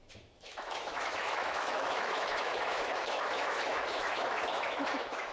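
Audience applauding, starting about half a second in and holding steady before dying down near the end.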